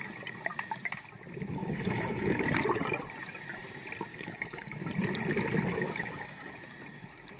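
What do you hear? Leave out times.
Scuba diver breathing underwater through a regulator.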